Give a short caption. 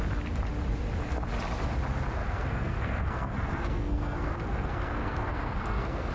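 Wind rushing over the camera's microphone during a fast mountain-bike descent on a gravel road, as a steady low rumble, with the tyres crunching and clicking over loose stones.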